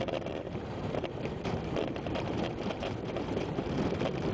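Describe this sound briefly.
Soapbox gravity racer rolling fast downhill on rough tarmac: a steady rumble and rattle from its wheels and body.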